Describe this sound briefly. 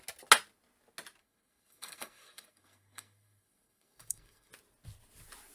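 Clear plastic packaging crackling and crinkling as an action figure is pulled out of its tray and plastic bag.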